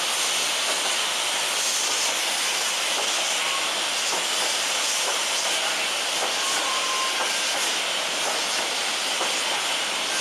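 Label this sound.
freight train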